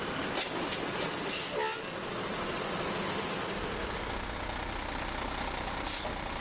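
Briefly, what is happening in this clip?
Diesel garbage trucks at work.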